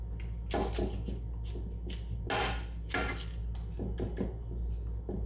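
Metal spoon clinking and scraping against a stainless steel bowl and a baking tray while scooping zucchini mixture: a handful of separate sharp clicks, the loudest about two seconds in.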